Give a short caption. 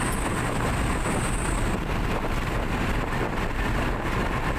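Steady cabin noise of a loaded Suzuki New Carry pickup at motorway speed: engine drone, tyre and wind noise heavy in the lows.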